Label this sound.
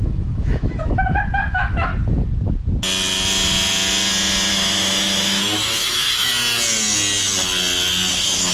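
angle grinder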